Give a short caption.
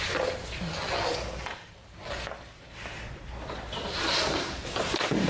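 Hockey pucks being shot and knocking off a goalie's pads, stick and the boards, with the scrape of skates and pads across the rink surface.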